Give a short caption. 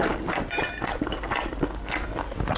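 Close-miked eating sounds: slurping and chewing with sharp mouth smacks and clicks, coming in irregular bursts, and chopsticks now and then clinking against the ceramic bowl.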